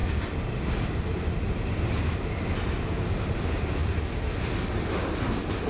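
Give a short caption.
Freight train wagons rolling past, with the wheels clicking over rail joints at an uneven rhythm over a steady, loud rumble.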